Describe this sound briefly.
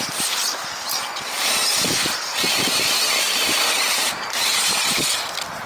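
Radio-controlled rock crawler's motor and gear drive whining in repeated spells of throttle as it climbs over boulders, with short knocks of its tyres and chassis on the rock.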